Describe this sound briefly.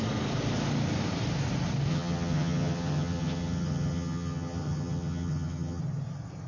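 Low, steady rumble of a motor vehicle's engine running, gradually growing fainter. A few faint clicks from small objects being handled sit on top.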